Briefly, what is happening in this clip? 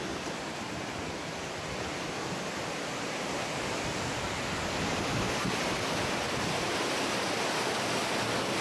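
Rushing white water in a river rapids ride channel, churning around the raft: a steady rush that grows gradually louder.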